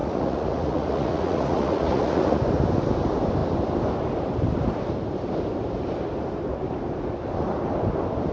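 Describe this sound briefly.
Wind buffeting the microphone.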